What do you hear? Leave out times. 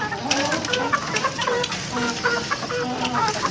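Aseel chickens clucking, with many short calls from several birds.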